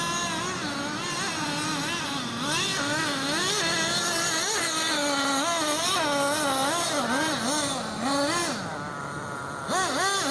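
Radio-controlled off-road buggy's motor whining, its pitch swinging up and down again and again as the throttle is worked. It goes quieter briefly near the end, then comes back in a few quick revs.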